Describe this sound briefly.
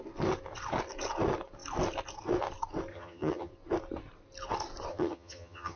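Frozen ice cubes being bitten and chewed.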